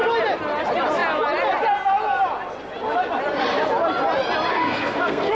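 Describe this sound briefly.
Several spectators talking at once close to the microphone: a steady babble of overlapping voices with no clear words.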